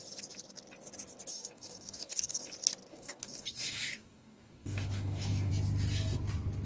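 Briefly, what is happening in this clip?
Toothbrush bristles scrubbing a wiper motor's end cap to clean off grime, a rapid scratchy rubbing in long spells with short pauses.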